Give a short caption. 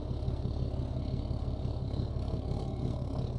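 2015 Ram Cummins 6.7-litre inline-six turbo diesel idling steadily through a 4-inch straight-piped exhaust with its EGR deleted, a fast, even exhaust pulse.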